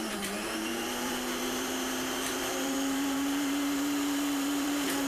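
Mixer grinder's universal motor running with no jar fitted, a steady high whine. The speed switch clicks about half a second in and again near three seconds, and each time the whine steps up in pitch; it dips a little near the end. This is a test run of the newly rewired speed connections.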